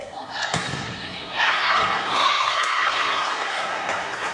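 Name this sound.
volleyball rally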